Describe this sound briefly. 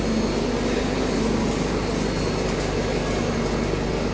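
Live-fish display tank's aeration and water pump running: a steady rush of bubbling, churning water over a low pump hum.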